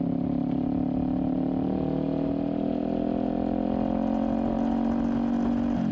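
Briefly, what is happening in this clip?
Kawasaki Ninja 400's parallel-twin engine under way.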